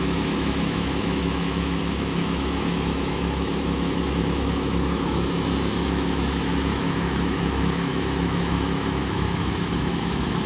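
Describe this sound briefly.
Engines of walk-behind power trowels (helicopter trowels) running steadily as their blades float fresh concrete.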